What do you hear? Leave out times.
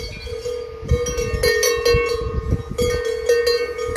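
Metal cowbells hung from the necks of cows clanking irregularly as the cows walk. At least two bells of different pitch ring against each other throughout.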